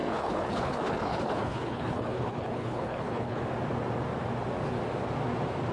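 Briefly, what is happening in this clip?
Large shop fan (evaporative cooler) running steadily.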